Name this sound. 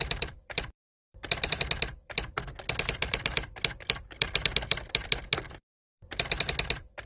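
typewriter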